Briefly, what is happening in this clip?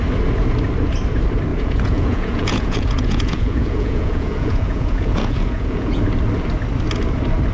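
Bicycle rolling along a paved path: a steady low rumble of wind on the microphone and tyre noise, with scattered short clicks and rattles.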